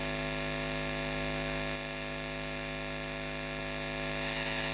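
Steady electrical mains hum with many overtones from the stage sound system, running on while no one speaks into the microphone, a little louder near the end.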